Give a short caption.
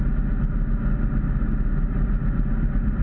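Ford Mustang's engine and tyre noise heard from inside the cabin while cruising steadily at highway speed, an unchanging low engine note under road noise.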